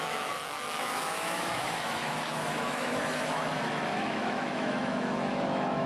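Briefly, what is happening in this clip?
A first-generation Chevrolet Camaro and a Tri-Five Chevrolet launching side by side from a drag strip start line and accelerating hard at full throttle, their engines revving up in pitch as they pull away.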